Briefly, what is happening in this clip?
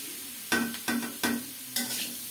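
Bitter gourd and carrot frying in a pan, a steady sizzle under irregular scrapes and knocks of a spatula stirring the vegetables.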